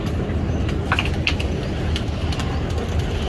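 Outdoor ambience around a rooftop pigeon loft: a steady low rumble, with a few short, sharp chirps about a second in, the second of them the loudest.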